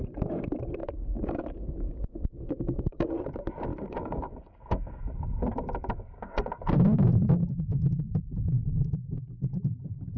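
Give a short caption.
Muffled water sloshing and rumbling heard through an underwater camera, with scattered sharp knocks and clicks.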